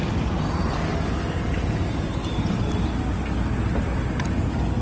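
Steady low rumble of a Hero motorcycle being ridden: engine and road noise with no change in pace.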